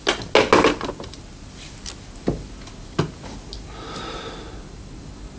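Desk telephone handset being put down on its cradle: a quick run of hard plastic clacks about half a second to half a second in, then a couple of lighter knocks.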